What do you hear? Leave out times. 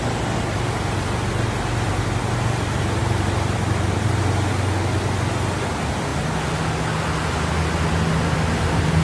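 Fast floodwater rushing down a swollen river channel, a steady, loud rush of water.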